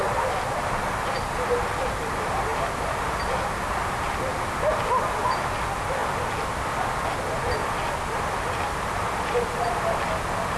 Unnamed Road, Antigonos, Ελλάδα - Corn Fields
Record by: Alexandros Hadjitimotheou
Αποκεντρωμένη Διοίκηση Ηπείρου - Δυτικής Μακεδονίας, Ελλάς, 8 August, ~03:00